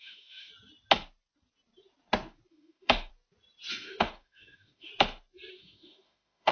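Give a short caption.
Computer mouse clicks close to the microphone.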